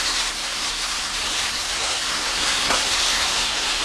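Wet concrete sliding down a steel chute and pouring into a rebar form: a steady, gritty hiss, with a faint low hum underneath.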